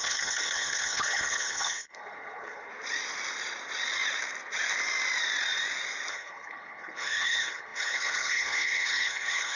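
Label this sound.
electric motor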